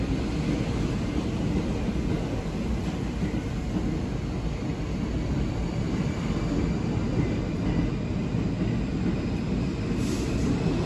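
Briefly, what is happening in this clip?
R46 New York City subway train running past the platform: a steady rumble of wheels on rail that grows slightly louder.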